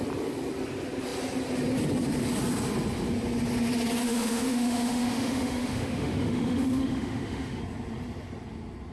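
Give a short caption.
A Trenitalia TAF double-deck electric multiple unit passing close along the platform.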